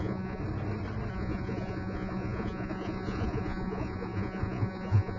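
Ruston narrow-gauge diesel locomotive running steadily under power, a loud, even low drone with no change in pitch or any separate knocks.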